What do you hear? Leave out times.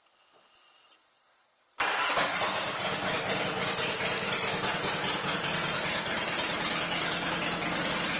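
Harley-Davidson Fat Boy's Twin Cam 88B V-twin running steadily at idle through aftermarket Vance & Hines exhaust pipes.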